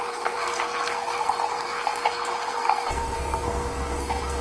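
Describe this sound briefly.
Water streaming from a Kelvin water dropper's nozzles into its metal cans, a steady trickling hiss, while the generator builds up charge.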